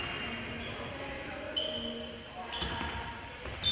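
Basketball dribbling on a hardwood court, with sneakers squeaking and players calling out. A sharp, louder high squeak comes near the end as a player drives to the basket.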